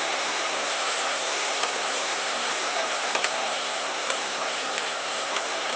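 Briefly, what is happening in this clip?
Liquid poured into a hot pot of frying corn, sizzling and bubbling.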